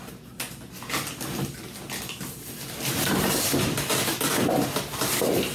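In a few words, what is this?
packaging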